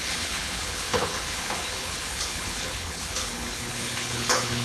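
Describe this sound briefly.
Marinated pork sizzling as it is sautéed in hot oil in a stainless steel wok, with a metal spoon knocking against the pan a few times.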